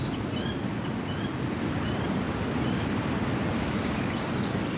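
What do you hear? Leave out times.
Steady low rush of the sea along a rocky shore, with small birds chirping over it.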